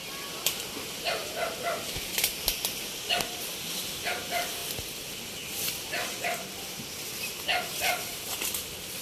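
A dog barking repeatedly, short barks coming every second or so.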